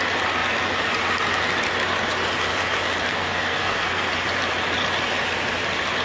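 Model train passenger cars rolling steadily past on the track: an even rush of small metal wheels on rail, with a few faint clicks about a second in.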